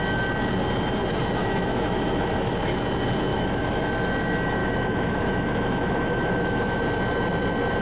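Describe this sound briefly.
Helicopter engine and rotor noise heard from inside the cabin in flight: a steady, loud din with a constant high whine running through it.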